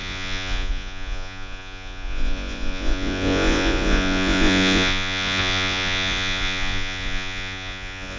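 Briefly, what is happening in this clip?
Beta Xtrainer 300's two-stroke single-cylinder engine under a rider's throttle, the revs rising in several bursts.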